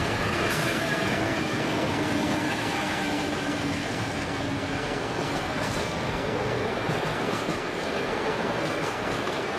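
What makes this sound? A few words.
freight train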